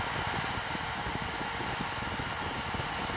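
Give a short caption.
Trim router spindle of a Mostly Printed CNC machine running steadily at high speed with a high whine while its bit carves a design into foam board.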